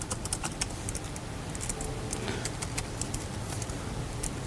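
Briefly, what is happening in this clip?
Typing on a computer keyboard: quick key clicks in short runs with brief pauses between them.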